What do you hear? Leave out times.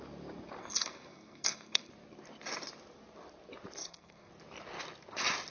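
A man eating egg noodles (mie ayam) close to the microphone: slurping noodles into his mouth and chewing.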